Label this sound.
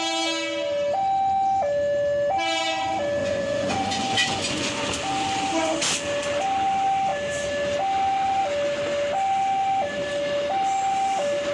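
level crossing alarm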